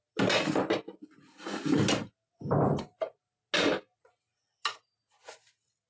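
Knocks and clatter of kitchen utensils and spice containers being handled, about four louder clatters in the first four seconds, then two light taps.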